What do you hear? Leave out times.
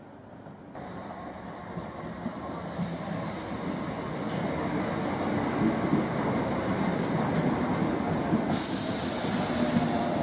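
A Greater Anglia electric multiple unit running alongside the platform.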